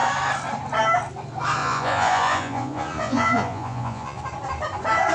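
Chickens clucking, short calls about once a second.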